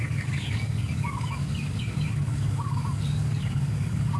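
Outdoor ambience: small birds chirping, with a short warbling call repeated about every one and a half seconds, over a steady low hum.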